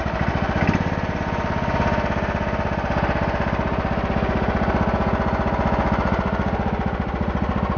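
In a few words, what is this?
lawn tractor engine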